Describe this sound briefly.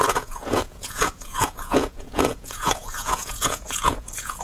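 Carbonated ice being bitten and chewed: dense, continuous crunching with many sharp cracks in quick succession.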